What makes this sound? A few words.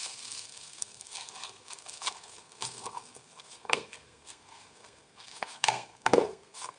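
bubble wrap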